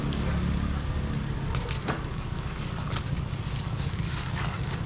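Steady low engine drone, with a few sharp clicks and knocks over it.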